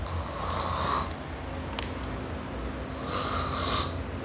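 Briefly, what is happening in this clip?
A person snoring.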